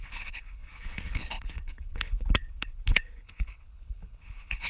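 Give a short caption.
Irregular knocks, clicks and scrapes close to the microphone over a steady low rumble: contact or handling noise on the camera, some clicks with a brief ringing.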